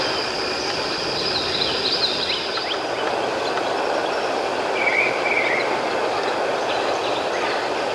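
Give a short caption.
Steady rushing wind, with a high steady insect drone and a few short bird chirps scattered through it.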